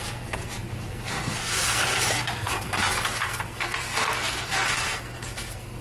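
Spaghetti package being opened and handled, its wrapping crinkling and rustling in uneven bursts with small crackles.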